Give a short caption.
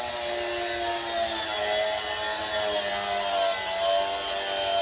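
Angle grinder running steadily against the steel of a car chassis frame, its whine wavering slowly in pitch as the disc bites into the metal.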